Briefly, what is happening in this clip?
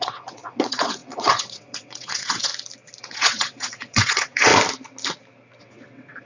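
Plastic wrapper of a trading-card pack torn open and crinkled by hand.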